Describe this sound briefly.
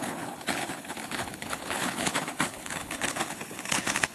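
Ground fountain firework burning: a steady hissing spray thick with sharp crackles.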